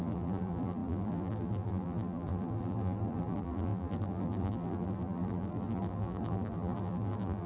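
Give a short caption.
Steady low rumble of engine and rolling noise inside the cabin of an Airbus A380 slowing down and taxiing after touchdown, with a faint steady whine above it.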